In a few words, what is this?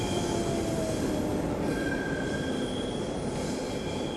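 train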